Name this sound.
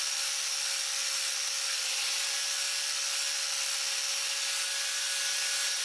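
angle grinder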